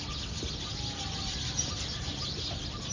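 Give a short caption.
Outdoor nature ambience: birds chirping in a steady, dense high chorus, with a faint repeated call and a low rumble underneath.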